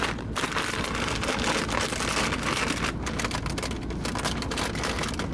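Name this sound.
crisp packet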